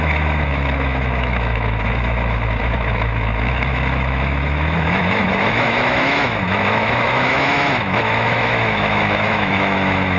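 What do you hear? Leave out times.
Honda TRX-450R sport quad's engine under hard riding, its pitch falling away and climbing again over and over as the throttle opens and closes through the gears, with steady wind and trail noise.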